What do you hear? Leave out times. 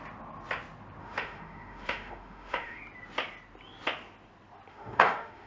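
A kitchen knife slicing a courgette into rounds on a cutting board.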